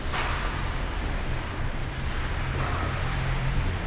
berlin: u-bahnhof schönleinstraße - empty station ambience
Berlin Schönleistr. U8 subway station, Sunday night, empty, a homeless person, city workers cleaning the station, train arrives at station. covid-19 wiped out most of the passengers in public transport these days
(Sony PCM D50, Primo EM172)